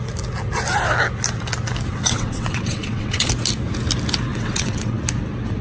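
A small zippered mesh pencil pouch being opened one-handed and handled: a brief rasp about a second in, then scattered small clicks and rustles as the pouch and the pens inside are worked.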